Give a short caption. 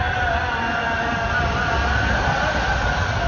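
Islamic call to prayer (adhan) sung from mosque loudspeakers: long, held, wavering vocal notes, several lines of it overlapping, over the low noise of a busy city square.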